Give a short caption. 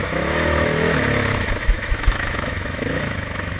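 Off-road dirt bike engine being ridden, its revs rising and falling with the throttle.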